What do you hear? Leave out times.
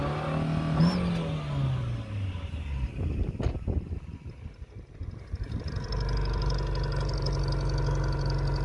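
Small car engine revved repeatedly with the accelerator, about nine short rises and falls, through an exhaust with a clamp-on turbo whistle fitted in the tailpipe.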